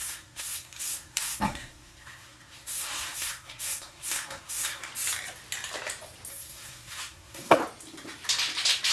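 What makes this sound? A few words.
spray can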